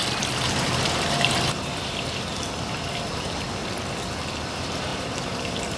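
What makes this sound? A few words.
outdoor ambience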